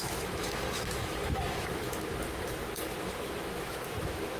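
Hard plastic toy parts clicking and scraping now and then as a head piece is pressed onto a plastic toy bicycle, over a steady fan hum.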